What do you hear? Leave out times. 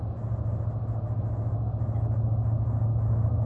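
Steady low mechanical hum, like a running engine or motor, holding an even low drone without change.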